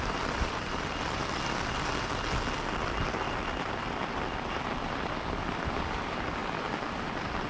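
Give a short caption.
Heavy rain falling on a city street, a steady hiss.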